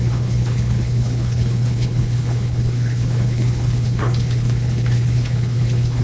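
Meeting-room room tone: a steady low hum with scattered light clicks and taps.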